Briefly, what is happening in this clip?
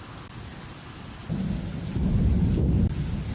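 Thunderstorm: steady rain hiss with repeated low rolls of thunder.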